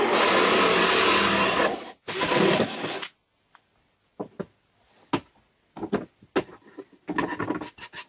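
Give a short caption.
Jigsaw mounted under a homemade plywood table, running steadily as its blade saws a curve in plywood.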